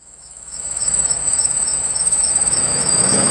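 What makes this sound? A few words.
crickets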